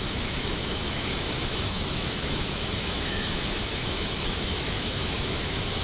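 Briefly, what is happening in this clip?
Tropical forest ambience: a steady, high insect drone.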